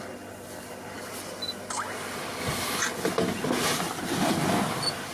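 Frogs calling with a few short, high clicks that sound like a camera shutter. From about one and a half seconds in there are also louder knocks and rustling.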